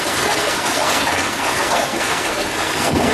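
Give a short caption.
Water running steadily into a bathtub holding two Labrador retrievers.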